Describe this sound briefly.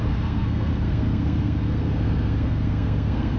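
2021 Harley-Davidson Breakout's Milwaukee-Eight 114 V-twin engine running steadily under way.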